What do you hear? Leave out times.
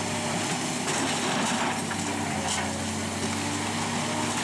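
Diesel engine of a Link-Belt 210 hydraulic excavator running steadily, its pitch shifting as the hydraulics take load, with crunches and crashes of wooden debris several times as the building is torn down.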